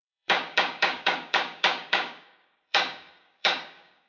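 Hammer striking repeatedly, each blow ringing briefly: seven quick blows, then three slower ones.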